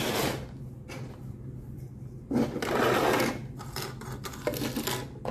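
Hands handling small plastic toy kitchen pieces and packaging: two spells of plastic rustling, one at the start and a louder one about halfway through, then a couple of light plastic clicks near the end, over a faint steady low hum.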